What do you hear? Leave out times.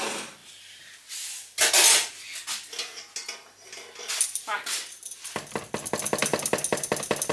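Baking utensils knocking and scraping against a plastic mixing bowl of brownie batter, a few separate bursts.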